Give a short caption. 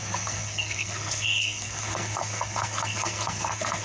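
Bamboo ant-egg harvesting pole being jiggled against a weaver-ant nest in the treetop.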